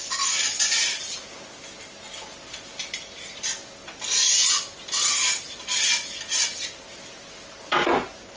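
Short rasping strokes of a 400-grit sharpening stone drawn along the edge of a large steak knife held in a guided sharpening clamp, alternating side to side to cut off the burr. The strokes come in two runs with a pause between. Near the end there is one sharp, louder knock.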